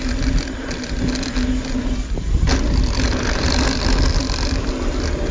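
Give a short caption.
Mountain bike riding a dirt trail: tyres rolling and the bike rattling over the ground, with wind rushing over the microphone. The noise is steady, with brief dips several times.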